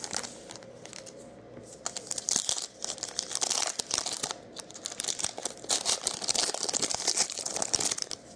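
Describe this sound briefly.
Plastic shrink-wrap crinkling and tearing as it is pulled off a cardboard trading-card box.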